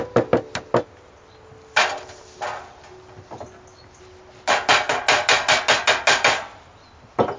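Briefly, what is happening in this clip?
A green-handled metal hand tool worked hard against a steel sheet on a wooden table.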